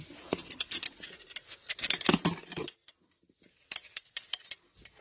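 Close-up handling noise: irregular rustling, scraping and light clicking and clinking, with a brief pause about three seconds in.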